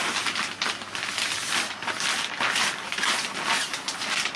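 Clear plastic bag rustling and crinkling in irregular bursts as a model aircraft fuselage is slid out of it.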